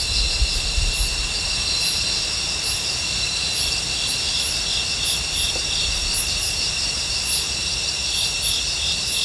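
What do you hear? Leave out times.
Dense night chorus of crickets and other insects.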